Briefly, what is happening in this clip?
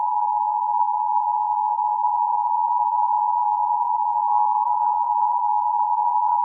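Emergency Alert System attention signal.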